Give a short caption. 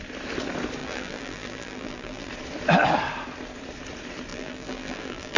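Mountain bike riding fast down a dirt trail: tyres rolling over the ground under a steady hum.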